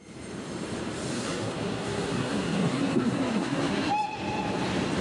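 Electric locomotive-hauled train passing close along a platform: a steady rumble of wheels and wagons that fades in over the first half-second. A brief high tone sounds a little after four seconds.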